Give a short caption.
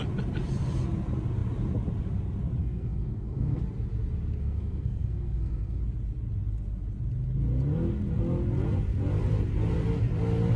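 Audi RS4 B8's 4.2-litre naturally aspirated V8, heard from inside the cabin under way. The engine note rises and falls as it is driven.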